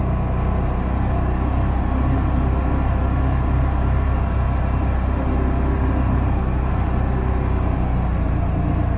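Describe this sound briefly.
Can-Am Defender HD10 side-by-side's V-twin engine running while driving on a trail.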